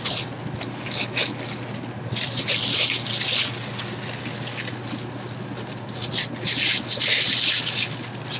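Tissue paper crinkling and rustling in irregular bursts as a hand unwraps a baseball from it and crumples the paper, with the longest bursts about two and a half seconds in and again near the end.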